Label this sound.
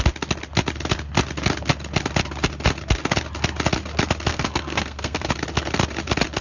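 paintball gun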